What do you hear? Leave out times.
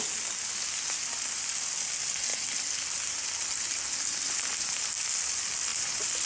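A few clicks and a sharp knock.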